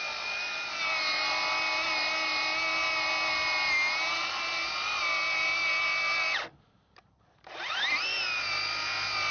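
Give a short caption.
Ryobi One+ HP 18V brushless 7-1/4-inch circular saw cutting through a pressure-treated 4x4 at full depth.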